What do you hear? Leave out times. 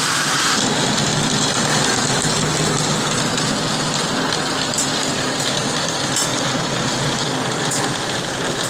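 N scale model trains running on the layout track: a faint, steady hiss of wheels and small motors.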